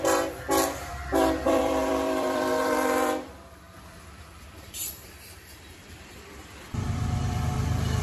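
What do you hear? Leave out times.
Diesel freight locomotive air horns sounding chords in several series of short and long blasts, over the low rumble of freight trains passing close by. The sound jumps abruptly between separate clips.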